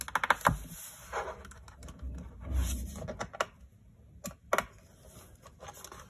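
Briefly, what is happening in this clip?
Scattered sharp clicks and taps of a small screwdriver and fingers against the aluminium bottom case of a MacBook Pro as its case screws are taken out.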